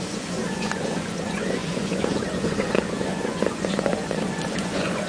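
Domestic cat purring steadily close to the microphone.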